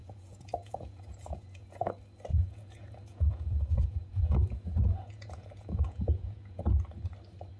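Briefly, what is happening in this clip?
A dog gnawing and crunching on a chicken-wrapped chew stick: irregular bites and cracks in two busy spells.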